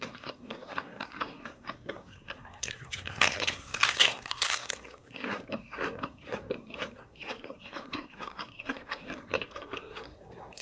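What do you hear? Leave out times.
Close-miked eating sounds: crunching bites of crispy deep-fried chicken coating and steady chewing, with irregular crackly crunches throughout.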